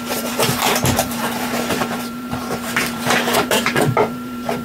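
Scattered light clicks and taps as a small cardboard box is opened and a small black case from the saw kit is handled, over a faint steady hum.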